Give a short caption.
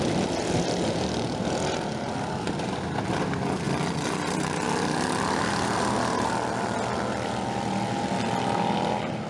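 Several racing lawn mowers' small engines running hard together as a pack laps the dirt track, their pitches rising and falling as they pass.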